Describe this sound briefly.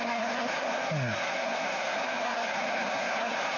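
Hand-held hair dryer running steadily, blowing on a Labrador retriever's wet coat after a bath.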